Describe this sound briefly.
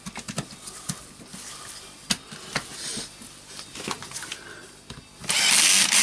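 Cordless drill-driver running in short bursts, driving in the screws of a drill's plastic housing.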